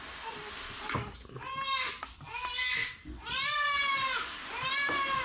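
Electric breast pump running through its suction cycles: a whine that rises and falls once per cycle, about every 1.2 s, with a sharp click about a second in.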